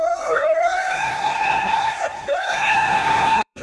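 Riders screaming as their raft goes down a water slide: a long rising yell, then after a short break a second one that cuts off suddenly just before the end.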